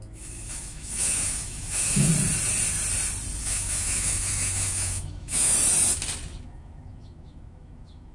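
Aerosol spray-paint can spraying with a steady hiss: one long spray of about five seconds with brief dips, then a shorter, louder burst, stopping about six and a half seconds in.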